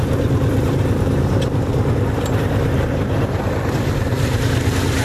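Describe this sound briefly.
A 16-foot flats skiff's motor runs steadily under way, with the rush of wind and water over it.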